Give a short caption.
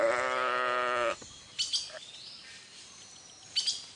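Small birds chirping and tweeting, with one long, wavering bleat.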